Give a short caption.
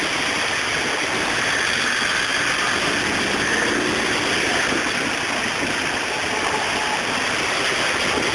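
Steady rushing of a river in flood, the high, fast brown water of the Rio Mannu.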